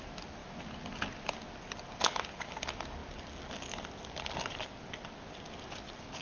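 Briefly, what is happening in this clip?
Hands handling a Ray-Ban sunglasses case and packaging.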